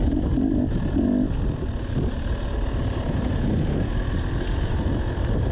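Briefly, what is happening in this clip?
Dirt bike engine heard from the rider's own bike while trail riding.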